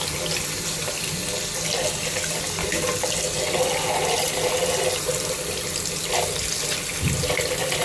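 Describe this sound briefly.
Bathroom sink tap running steadily into the drain while a plastic pop-up drain stopper is rinsed under the stream, with small clicks of handling.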